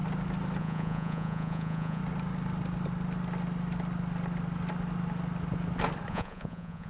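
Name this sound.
motorcycle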